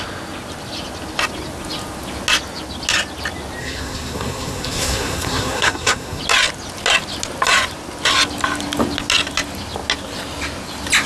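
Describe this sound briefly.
Metal tongs and chopsticks clinking and scraping against ceramic plates and a large serving platter, in many short, irregular clicks while braised sea squirt and its sauce are scooped out.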